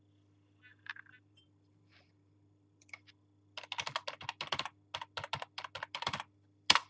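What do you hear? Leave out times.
Typing on a computer keyboard.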